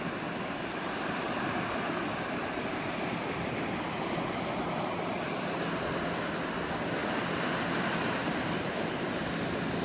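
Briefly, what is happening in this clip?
Sea surf breaking and washing on the shore, a steady, even rushing sound.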